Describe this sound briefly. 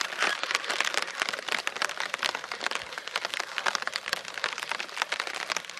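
Steady rain falling, a dense patter of many fine drops.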